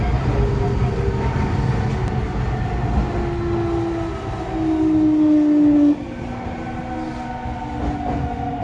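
Toei 6300 series subway train running, its GTO-thyristor VVVF inverter giving off a whine of several tones that shift in pitch in steps and slide slightly downward over a low rumble. The loudest tone cuts off suddenly about two-thirds of the way through and the sound gets quieter.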